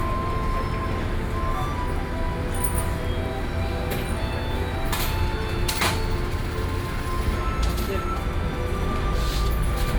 walking on the Road, Traffic Sound, Various shops sound, Into convenience store
Sony PCM D50+ Soundman OKM II
21 July 2014, ~20:00